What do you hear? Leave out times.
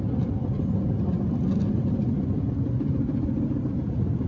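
Bamboo train (norry) under way, its small petrol engine running steadily under a continuous low rumble.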